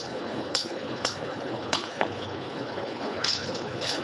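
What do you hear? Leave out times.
Light metallic taps and clinks, about ten at irregular intervals, as a steel door bolt is tapped with a hammer on a steel anvil block and handled, over a steady low background noise.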